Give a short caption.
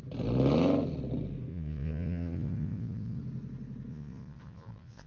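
Sports car engine idling and revving in blips.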